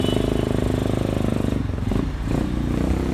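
Motorcycle engine running, its note dipping and rising again briefly about halfway through.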